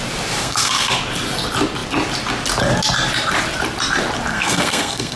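Irregular wet, sticky squelches and smacks as braised pork is pulled apart by gloved hands, bitten and chewed.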